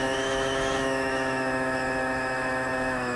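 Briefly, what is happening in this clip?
Radio-controlled flying wing's motor and propeller, heard from a camera on board, running as a steady pitched drone.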